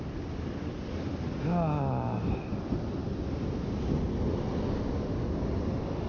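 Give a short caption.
Ocean surf breaking and washing over the boulders of a rock jetty, a steady loud rush of water, with wind buffeting the microphone.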